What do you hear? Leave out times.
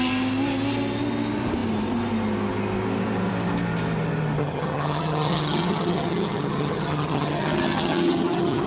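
GT race car engine heard from on board, its note climbing hard under acceleration and sliding down under braking several times, with abrupt drops in pitch at the gearshifts.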